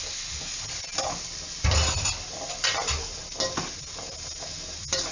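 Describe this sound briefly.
Boiled chickpeas sizzling in oil in a metal kadai while a slotted metal spatula stirs and scrapes them, with clicks and a few heavier knocks of the spatula on the pan.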